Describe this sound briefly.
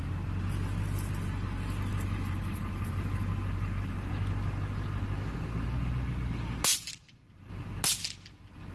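Five sharp cracks of snap pops (bang snaps) thrown onto concrete.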